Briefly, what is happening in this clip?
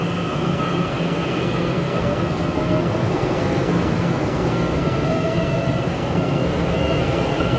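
TEMU2000 Puyuma Express tilting electric multiple unit pulling away along an underground platform: a steady rumble of wheels and running gear, with electric traction motor whine rising slightly in pitch as it picks up speed. The sound grows gradually louder.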